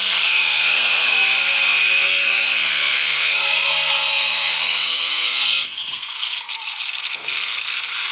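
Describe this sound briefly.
A cordless DeWalt angle grinder runs and cuts through a plastic wiper cowl cover, its motor pitch dipping each time the disc bites into the plastic.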